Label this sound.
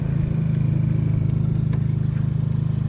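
scooter engine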